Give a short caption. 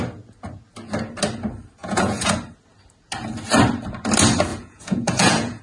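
Plastic clicks and clacks of a Kenwood KXF-W4030 double cassette deck being worked by hand: transport buttons pressed, the cassette doors opening and shutting, and a cassette taken out and put back in. A string of short separate knocks.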